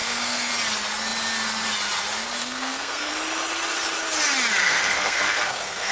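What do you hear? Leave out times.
Power tool cutting through stainless steel, its motor running steadily under the gritty hiss of the cut.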